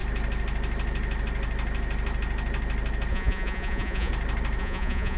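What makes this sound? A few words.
diesel engine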